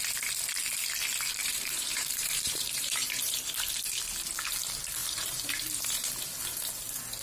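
Pomfret fish slices shallow-frying in hot oil in a pan: a steady crackling sizzle dotted with many small pops.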